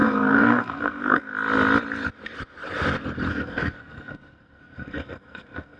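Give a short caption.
KTM off-road motorcycle engine being ridden.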